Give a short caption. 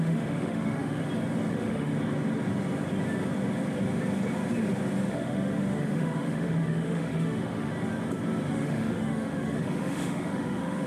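Boat engine running steadily under load while towing another boat, with the rush of water from the wake.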